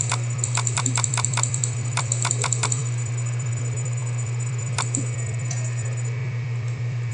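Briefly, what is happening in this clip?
Sharp clicks of a computer mouse and keyboard.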